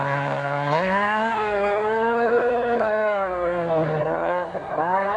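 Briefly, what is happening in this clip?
Peugeot 306 Group A rally car's 2-litre four-cylinder engine revving through a corner at racing speed.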